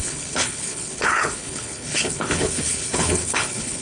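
A spatula scraping and stirring chopped cluster beans and ground masala in a frying pan, several irregular scrapes over a steady sizzle from the low flame.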